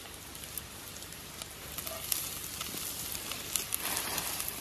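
Smoked bacon lardons sizzling in a cast-iron skillet, with small pops and ticks of spitting fat. About four seconds in, the sizzle grows louder and denser as wild mushrooms go into the pan.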